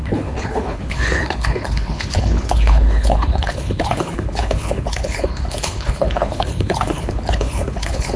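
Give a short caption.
Golden retriever chewing dry hay: soft, irregular crunching and crackling.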